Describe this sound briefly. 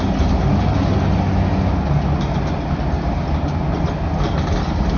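Cummins 6BT diesel engine of a Dennis Dart SPD bus pulling hard in fourth gear on kickdown, a steady drone heard from inside the saloon along with road noise.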